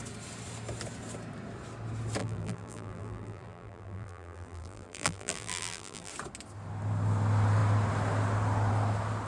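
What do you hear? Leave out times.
Handling noise in a car's cargo area.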